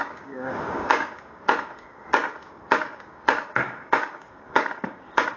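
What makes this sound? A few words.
paintball marker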